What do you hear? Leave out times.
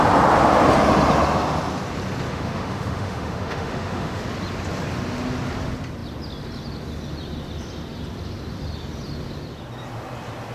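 Outdoor street ambience with traffic noise.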